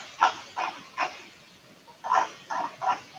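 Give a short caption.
A dog barking faintly.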